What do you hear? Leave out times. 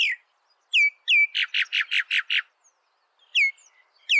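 Common myna calling.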